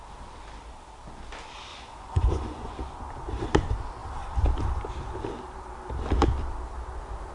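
Footsteps on old wooden floorboards: a few heavy footfalls at uneven intervals, the first about two seconds in, after a quiet stretch of low room hum.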